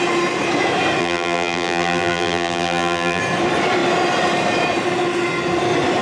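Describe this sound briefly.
Double-stack intermodal freight cars rolling past close by.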